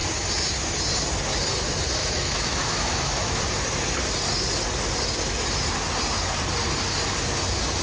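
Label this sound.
insects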